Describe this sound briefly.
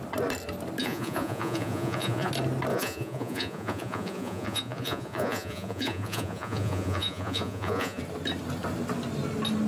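A heavy metalworking machine running with a steady hum, under frequent sharp metallic clicks and clinks from the steel rim plate and tools being handled in it.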